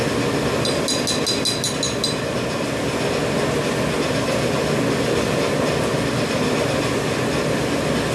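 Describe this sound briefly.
Dental (surgical) mask production machine running with a steady, dense mechanical rattle and hum.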